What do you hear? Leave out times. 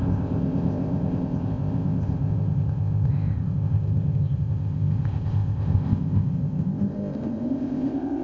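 Supercar engines idling, with revs rising and falling as a car pulls out of the line.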